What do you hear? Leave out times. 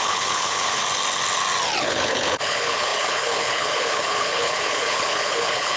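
Electric hand mixer running, its beaters whipping coffee, sugar and water into foam in a glass bowl.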